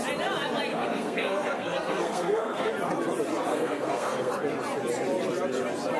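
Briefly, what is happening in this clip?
Many people chatting at once, overlapping conversations with no single voice standing out, running steadily.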